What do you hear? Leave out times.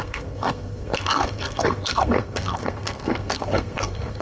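Close-miked chewing of Maggi instant noodles, interspersed with crisp crunching bites of raw green chilli: a dense run of wet mouth clicks and bites.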